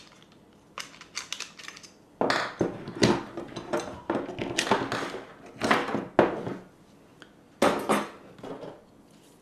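Camera accessories and cardboard packaging being handled on a desk: a few faint clicks, then a run of louder scrapes and knocks from about two seconds in.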